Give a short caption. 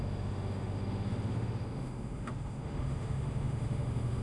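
Vehicle engine running steadily with road noise, heard from inside the cab while driving at moderate speed.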